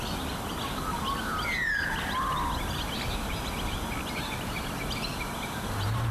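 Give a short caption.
Several birds chirping and calling, with many short high chirps and scattered brief whistled notes that slide in pitch, over a steady hiss and a low hum that comes and goes.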